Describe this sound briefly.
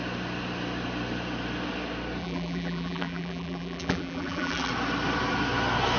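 Laser cutter's fans and air pump running with a steady hum and whoosh.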